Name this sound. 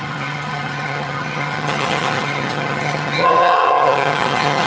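train horn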